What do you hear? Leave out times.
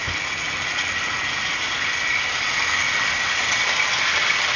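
00 gauge model trains running on a layout: a steady, high electric motor whine over the rattle of wheels on the track.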